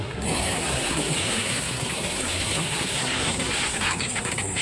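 Wind rushing over the phone's microphone from a Yamaha FZ 150 cc motorcycle at speed, with the motorcycle running under it. A steady higher hiss joins about half a second in.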